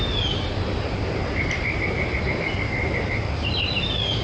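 Outdoor ambience with small birds chirping: a short falling whistle near the start, a run of about ten quick, evenly spaced notes in the middle, and a few more chirps near the end, over steady low background noise.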